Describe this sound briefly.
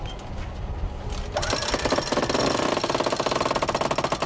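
A sheet winch hauling in a sail after a tack, in two runs.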